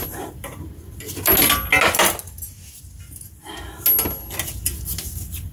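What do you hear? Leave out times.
Metal tools and brake parts being handled, clinking and knocking.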